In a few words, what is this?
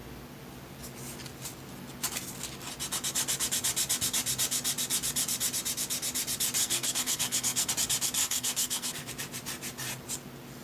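sanding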